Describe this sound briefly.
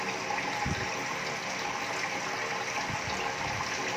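Water from a homemade overhead aquarium filter falling back into the tank, a steady splashing and trickling, with a faint hum from the submersible pump under it.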